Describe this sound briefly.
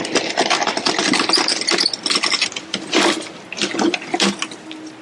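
A wheelbarrow load of broken branches being wheeled over twig-strewn ground and tipped out.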